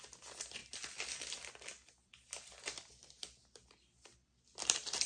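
A bag crinkling and rustling as it is emptied of jewelry, with irregular small clicks of the pieces spilling out and a louder flurry near the end.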